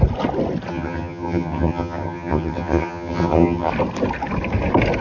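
Choppy water slapping and sloshing against a kayak hull, with wind on the microphone and one sharper knock about five seconds in.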